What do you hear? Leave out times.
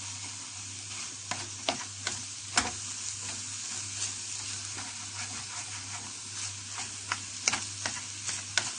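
Beaten eggs sizzling in hot oil in a nonstick frying pan while a wooden spatula stirs and scrapes them, with irregular light clicks and taps of the spatula on the pan. A steady low hum runs underneath.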